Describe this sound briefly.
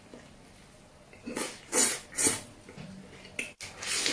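A person chewing a crisp lettuce-leaf wrap close to the microphone.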